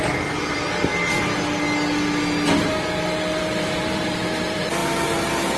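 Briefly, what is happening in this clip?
Steady workshop machinery hum, with a few sharp knocks and clanks now and then.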